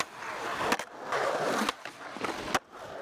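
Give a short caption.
Skateboards rolling on concrete, the wheels' rumble swelling and fading through a bowl.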